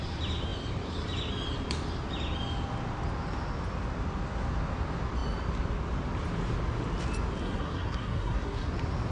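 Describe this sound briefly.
Steady low rumble of nearby street traffic.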